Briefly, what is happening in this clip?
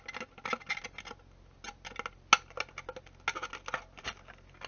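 Scissors snipping through the thin plastic tray of a DIY candy kit: an irregular run of crisp snips and crackles of the stiff plastic.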